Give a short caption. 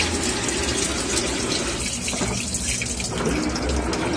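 LG Sapience 18 kg top-load washing machine filling: water pours steadily from the inlet into the drum onto soapy towels.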